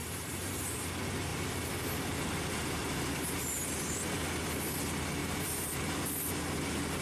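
Chevy 5.7-liter V8 idling steadily, with an even hiss of air being drawn through the unplugged PCV valve. The valve is stuck open and acts as a vacuum leak.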